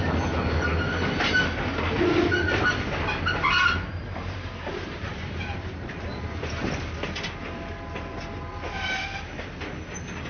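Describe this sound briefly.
Diesel locomotive rolling slowly, heard from on board.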